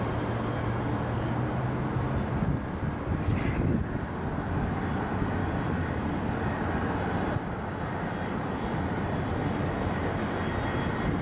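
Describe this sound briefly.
Twin-engine Boeing 767 jet airliner on final approach with gear down, its engine noise slowly growing louder as it nears.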